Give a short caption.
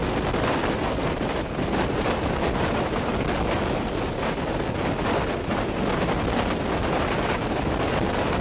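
Wind buffeting a microphone held out of a moving train's carriage window, over the steady running noise of the passenger train.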